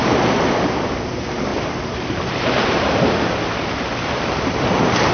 Small fishing port, Sound of the waves, Very Hot weather
Zoom H2n MS+XY